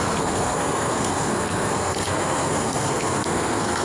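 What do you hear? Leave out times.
Steady outdoor background hiss with a faint, steady high tone, broken by a handful of brief, sharp clicks scattered through.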